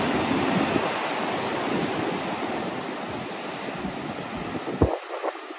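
Ocean surf surging and breaking against the foot of sea cliffs, heard from above as a steady rush of churning water that slowly eases, with wind on the microphone. Near the end come a few short thumps.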